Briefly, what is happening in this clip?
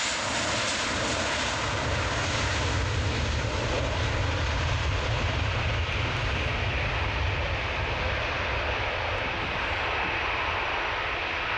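Twin-engine Lufthansa Airbus A320-family jet at takeoff power on its takeoff roll.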